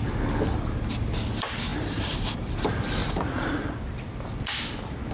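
Handling noise from a side cover piece being pressed onto a rear-wing riser by hand: light rubbing and rustling with a couple of sharp clicks, the clearest one near the end.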